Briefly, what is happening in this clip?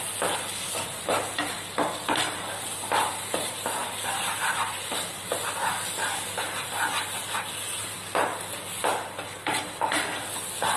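Ghee sizzling in a pan of thick rava kesari.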